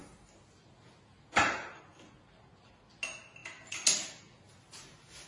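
A sharp knock, then two lighter metallic clanks with a brief ring, as a steel bar clamp is taken off a wooden bending form.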